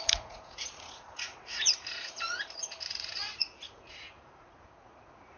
Soundscapes > Nature
California birds recorded at my art studio warehouse space in the Redwoods, birds in a nest as i sit below and gaze at the sky. Recorded with my Tascam dr-05 field recorder, I wll upgrade recorders soon i promise, for now its not too bad!